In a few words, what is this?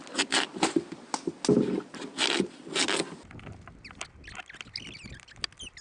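knife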